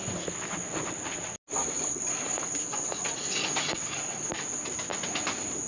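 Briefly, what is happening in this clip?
Wooden feeder leg being nailed on.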